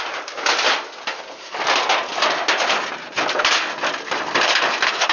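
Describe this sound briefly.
Thin metal sheet of a roll-up tent-stove chimney being unrolled and handled into a pipe: a continuous crinkling, crackling rattle with many sharp clicks.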